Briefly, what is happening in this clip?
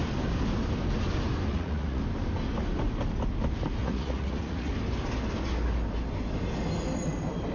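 Double-stack container freight train rolling past at close range: a steady rumble of steel wheels on rail with continuous clickety-clack over the rail joints.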